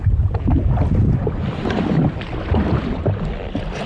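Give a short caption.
Wind on the microphone and small waves slapping against a jet ski's hull, with irregular knocks and taps throughout.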